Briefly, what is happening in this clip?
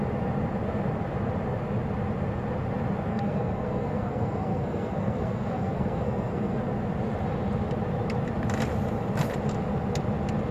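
Mi-8MT military helicopter's twin turboshaft engines and main rotor running steadily, heard as an even drone.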